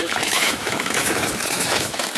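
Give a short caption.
Boots crunching on packed snow as people walk uphill, an uneven run of crisp steps mixed with clothing rustle.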